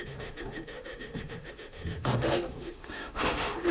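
Two faint strokes of a small hand file across the edge of a steel plate clamped in a vise, starting about halfway through after a near-silent first half.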